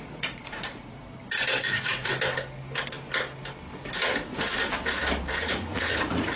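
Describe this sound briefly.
A wrench tightening down the clamp bolts of an ATV's rear axle carrier, in bursts of sharp metallic clicks and clinks.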